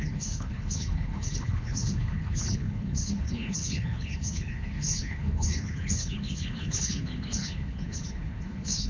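Indian robin nestlings giving thin, high begging chirps about twice a second, with two quick runs of softer chirps in the middle, over a faint low rumble.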